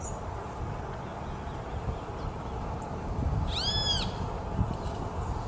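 A mockingbird gives a single arched call about three and a half seconds in, rising then falling in pitch, over a steady low rumble; a faint high chirp comes just after the start.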